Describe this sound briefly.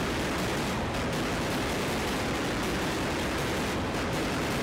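Heavily distorted, clipped effects-edit audio: a steady, very loud wall of harsh noise with no clear tune or voice.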